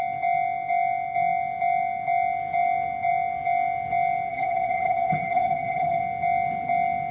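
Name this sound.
train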